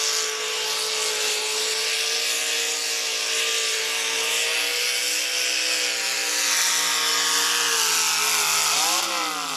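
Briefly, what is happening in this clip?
A pulling tractor's engine runs hard under load down the track. After a short break, a Chevrolet pickup pulling truck's engine runs at full throttle.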